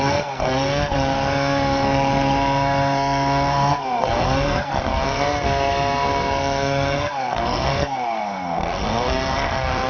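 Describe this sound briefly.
Two-stroke chainsaw at full throttle, ripping lengthwise through a mahogany log in a freehand milling cut.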